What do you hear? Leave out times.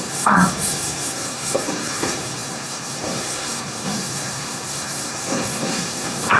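A chalkboard being wiped with a hand-held eraser: a steady rubbing scrape, broken by about five short sharp knocks.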